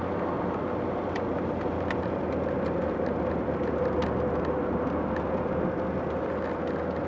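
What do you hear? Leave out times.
Cabin noise of a car being driven: a steady hum of engine and road noise.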